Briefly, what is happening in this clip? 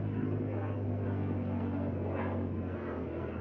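Single-engine piston propeller airplane, a Cirrus SR-series, on final approach to land.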